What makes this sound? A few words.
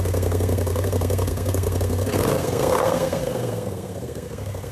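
UTV engine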